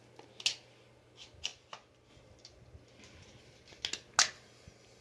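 A few sharp plastic clicks and knocks from a pistol-grip RC radio transmitter being handled and turned over, scattered through a quiet stretch, with the loudest pair about four seconds in.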